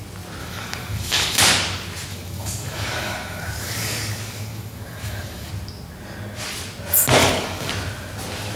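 Person dropping off a pull-up bar and landing on the floor with a sharp thud about six and a half seconds in. A smaller sharp sound comes about a second in.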